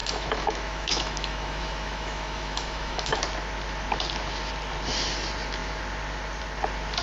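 Scattered computer keyboard keystrokes and mouse clicks, faint and irregular with a small flurry about a third of the way in, over a steady low hum.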